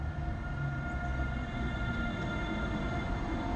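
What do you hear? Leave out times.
NS TRAXX electric locomotive and intercity coaches running into the platform.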